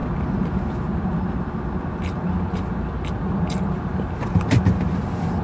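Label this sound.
chewing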